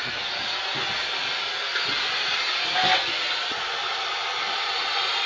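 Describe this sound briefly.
Steady radio static from a spirit box sweeping through stations.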